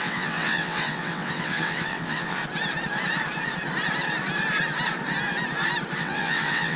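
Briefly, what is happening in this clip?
Snow geese calling: many overlapping honks blending into a dense, steady chorus.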